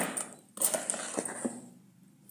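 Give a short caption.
Wire balloon whisk beating runny cake batter in a plastic bowl: quick, irregular clicks and wet taps of the wires against the bowl, coming in bursts with short pauses.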